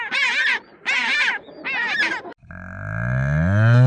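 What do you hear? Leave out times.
Animal calls edited back to back.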